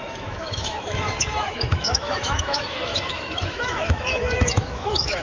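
Basketball being dribbled on a hardwood court, with short squeaks from the floor and a murmur of voices in the arena.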